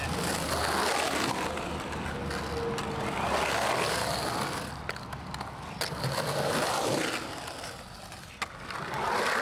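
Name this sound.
skateboard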